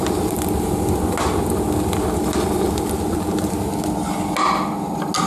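Wheat grain burning in a bottom-combustion boiler's firebox: a handful of sharp crackles and pops over a steady low hum, the loudest crack nearly four and a half seconds in.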